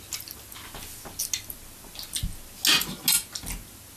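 Eating sounds: soft mouth clicks and chewing, then a few sharp clicks and knocks of a fork on a plate about three seconds in, the loudest event.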